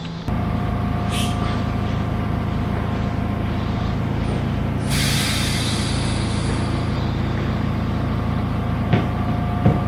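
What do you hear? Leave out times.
Steady low hum of an underground station passage, its ventilation and machinery drone carrying a couple of faint held tones.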